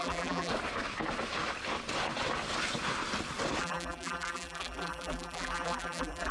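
Mountain bike riding down a wet dirt trail: tyres rolling over mud, roots and leaves, with frequent knocks and rattles from the bike over the bumps.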